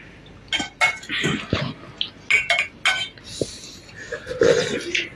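Spoons and dishes clinking and knocking as people eat, in scattered separate clicks.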